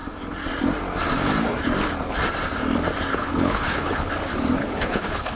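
Beta 300 RR two-stroke dirt bike engine running at low revs, with the rider breathing hard in slow, rhythmic breaths.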